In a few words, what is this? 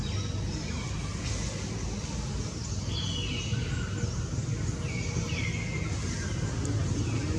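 animal call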